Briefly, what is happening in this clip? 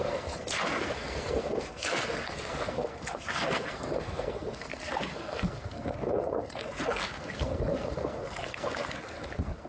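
Kayak paddle strokes.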